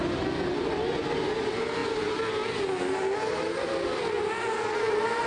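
Several autocross sprint-car engines racing on a dirt track at high revs, their pitch wavering up and down as the cars accelerate and lift through the corners.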